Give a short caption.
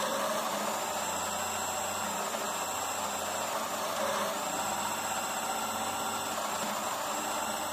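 Two Metabo cordless drills boring 22 mm spade-bit holes through 40 mm larch at the same time.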